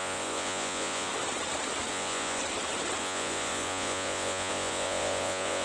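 Small stream running over rocky rapids: a steady rush of water.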